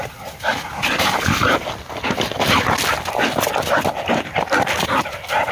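A dog playing in snow close by: a quick, irregular run of crunching and snuffling as its paws and muzzle dig into the snow, with short whimpers.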